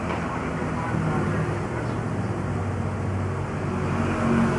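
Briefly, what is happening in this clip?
Steady low hum and rumble of background noise, with no distinct events.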